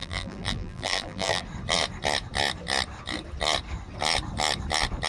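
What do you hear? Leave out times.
A rubber pig squeaky toy squeezed over and over, giving a quick, irregular run of short squeaky oinks.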